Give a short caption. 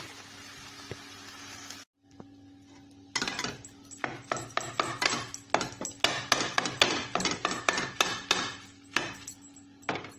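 A cooking utensil stirring fried rice in a metal pan.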